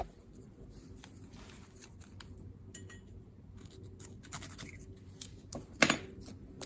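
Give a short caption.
Close hand work on a steel pipe wrench: a razor blade trimming blue painter's tape and tape being pulled and torn, heard as scattered sharp clicks and scrapes.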